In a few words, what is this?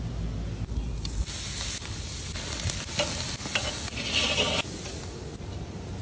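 grilling meat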